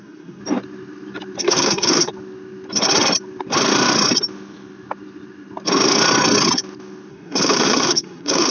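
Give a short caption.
Sewing work at a sewing machine.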